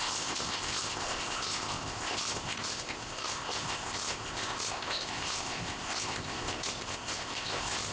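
Automatic bottle labeling machine running: a steady motor hum and conveyor whir, with sharp clacks about once or twice a second at uneven spacing.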